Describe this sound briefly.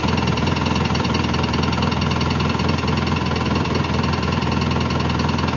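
An engine idling steadily, a constant even hum.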